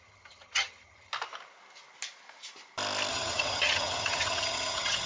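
Capsule coffee machine being loaded: a few sharp clicks and knocks as the capsule goes in and the lever closes. About two and a half seconds in, the machine's pump starts abruptly with a steady buzzing hum while coffee pours into the mug, its low hum growing stronger near the end.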